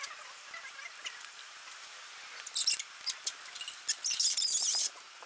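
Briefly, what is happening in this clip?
Metal squeaks and light clicks as the roaster's steel receiver tubes are handled in their round end plate.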